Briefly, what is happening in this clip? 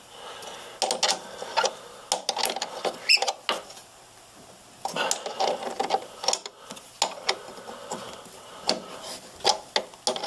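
Hand socket ratchet clicking as the track adjuster bolts on a Polaris snowmobile's rear suspension are backed off to take the tension off the track. First come scattered metal clinks and knocks.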